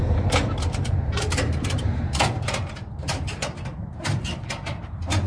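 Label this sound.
engine, chains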